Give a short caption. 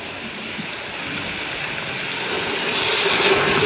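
Bachmann OO gauge Blue Pullman model train running on layout track, its wheels rumbling on the rails and its motor humming.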